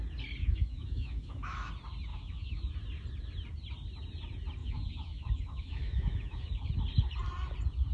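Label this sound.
chicken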